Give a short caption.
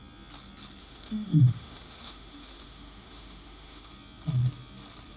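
Philips Series 1000 electric shaver buzzing steadily as it trims stubble around the chin and lip.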